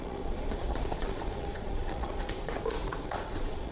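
Typing on a laptop keyboard: a run of light key clicks, with a few louder keystrokes about three seconds in.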